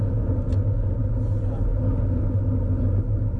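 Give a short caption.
Steady low rumble of wind and road noise buffeting a moving camera's microphone while riding, with no distinct events.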